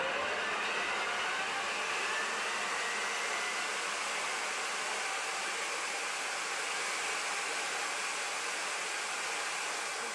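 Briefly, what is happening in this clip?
Fairchild J44 turbojet running steadily.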